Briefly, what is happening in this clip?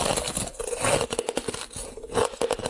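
Close-miked crunching of hard, frost-covered ice chunks being bitten and chewed: many sharp crunches in quick, uneven succession.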